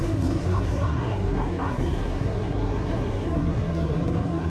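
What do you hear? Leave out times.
Mercedes-Benz Citaro C2 Hybrid city bus running while stationary at a stop.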